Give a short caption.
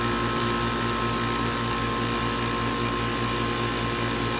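Carrier 38CKC central air-conditioner condensing unit starting up.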